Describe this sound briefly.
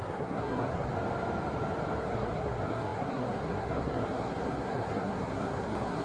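Coupled E5- and E6-series shinkansen train running past on the far track.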